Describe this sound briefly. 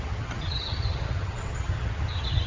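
Wind buffeting the microphone in uneven low gusts on open grassland.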